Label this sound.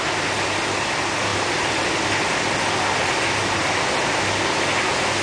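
rushing noise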